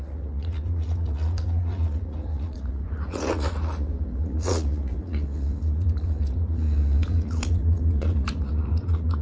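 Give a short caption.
Close-miked chewing and mouth sounds of dal and rice eaten by hand, with soft wet clicks throughout and a few sharper crunches, over a low steady hum.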